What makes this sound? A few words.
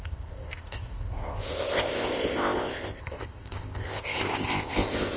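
noodle slurping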